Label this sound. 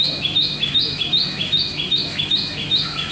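bird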